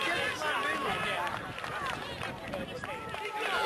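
Overlapping voices of sideline spectators and players, several people talking and calling out at once, with a few drawn-out calls near the end.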